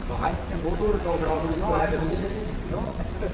Walk through the nightly streets of the pedestrian zones of Aarau, not very many people left
Aarau, Switzerland, 28 June 2016